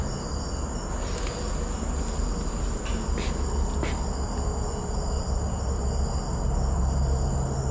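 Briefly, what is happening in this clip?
Crickets chirping steadily in the night over a low rumble.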